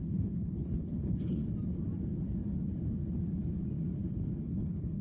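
Steady low rumble of a jet airliner heard from inside the cabin, engines running and wheels rolling along the runway.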